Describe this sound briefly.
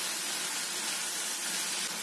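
Seal meat and vegetables sizzling in a hot cast-iron skillet as they are stirred with chopsticks. It is a steady frying hiss that steps louder and quieter a few times.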